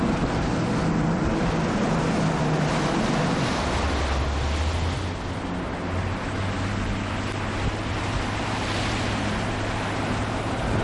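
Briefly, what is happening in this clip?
Outboard motor of a Nitro Z20 bass boat running under way through choppy waves, with water splashing against the hull and wind on the microphone.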